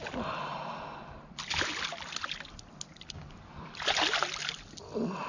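A hooked crappie splashing at the water's surface as it is drawn to the boat on a fly line, in two bursts of splashing, about two seconds in and again about four seconds in.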